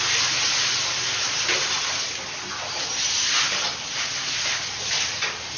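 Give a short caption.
Steady rushing hiss from a wood cooking fire burning under lidded pots, with wind blowing across the microphone and a few brief louder bursts.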